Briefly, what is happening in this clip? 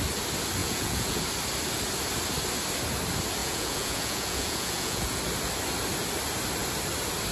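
Steady, unbroken rush of a man-made waterfall pouring into a shallow stream.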